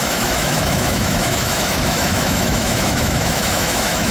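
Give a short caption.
Small, low waterfall: water spilling over rocks into a shallow stream, a steady rushing splash with an uneven low rumble underneath.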